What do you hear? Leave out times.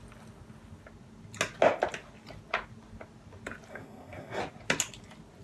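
Spoon tossing salad in a large clear bowl: scattered clicks and taps of the utensil against the bowl amid rustling leaves.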